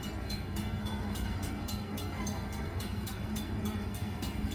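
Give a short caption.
Freight cars rolling through a grade crossing, wheels rumbling and clacking over the rails as covered hoppers and tank cars pass, while the crossing's Safetran mechanical bell rings rapidly and steadily.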